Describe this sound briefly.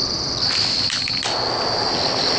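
Hand-held gas torch hissing steadily as its flame lights charcoal briquettes in a grill.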